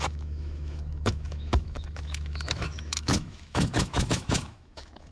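Nails being driven into plywood roof sheathing: sharp single shots spaced about a second apart, then a quick run of about six in under a second a little past halfway, and one more near the end. A steady low hum runs beneath and cuts off about three seconds in.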